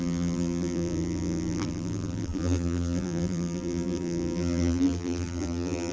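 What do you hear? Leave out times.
Dirt bike engine running under changing throttle.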